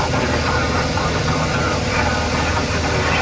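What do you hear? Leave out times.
Single-engine light aircraft's piston engine and propeller droning steadily, heard from inside the cabin.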